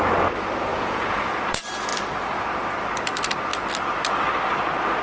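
A short-barrelled 6.35 mm PCP air rifle fires one shot: a single sharp crack about two seconds in, fairly loud for an air rifle because the short barrel launches a full-bore slug. A few much lighter clicks follow a second or two later.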